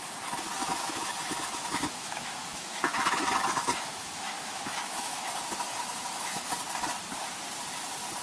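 Pencil scratching on paper as it hatches and shades in quick strokes, faint, with a louder stretch of strokes about three seconds in.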